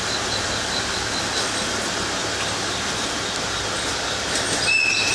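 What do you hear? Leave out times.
Short high-pitched whistle from an EF64 electric locomotive, signalling departure, over the steady hum of the standing train.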